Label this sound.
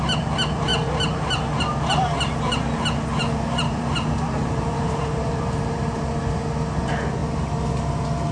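animal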